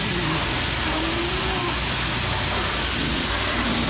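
High-velocity pet dryer (water blower) blowing a steady, loud rush of air over a Shiba Inu's wet coat.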